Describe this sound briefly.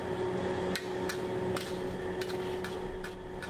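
Metal wok ladle clanking and scraping against a wok as Hokkien mee is stir-fried, in quick irregular strikes over a steady hum.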